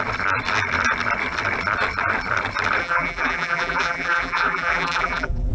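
Underwater sound of a musky crankbait being trolled: a rapid, rhythmic rattling and clicking over rushing water. It stops just before the end.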